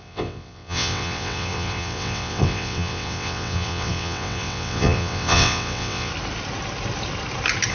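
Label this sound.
frying pan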